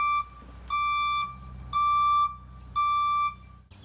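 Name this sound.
reversing alarm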